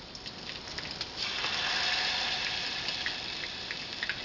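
Hot Buffalo wing sauce poured from a plastic bottle into a small saucepan of margarine on the stove: a rushing hiss that starts about one and a half seconds in and slowly eases off. Under it, battered chicken bites crackle and pop in a skillet of hot oil.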